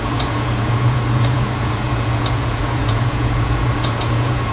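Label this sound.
computer mouse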